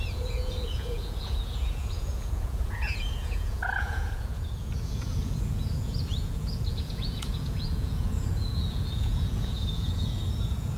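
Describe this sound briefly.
Birds calling over the water.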